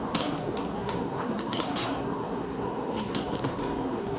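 Scattered light clicks and scuffs from a dog's claws and his bed being pushed about on a hardwood floor, over a steady low hum.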